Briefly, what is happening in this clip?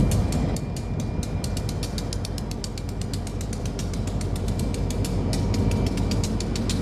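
Diesel locomotive rumbling low as it creeps slowly along the track.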